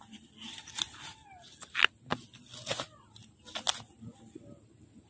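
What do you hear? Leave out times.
A mesh net bag holding a green plastic container handled and laid down on grass.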